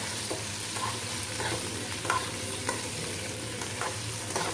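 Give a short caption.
Boiled potato cubes sizzling in hot oil in a kadai while being stirred with a slotted spatula, with a steady frying hiss and scattered clicks and scrapes of the spatula against the pan.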